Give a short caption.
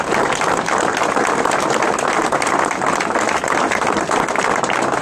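A crowd applauding: a dense, steady patter of hand claps.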